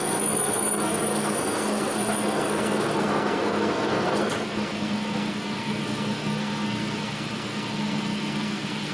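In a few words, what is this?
lathe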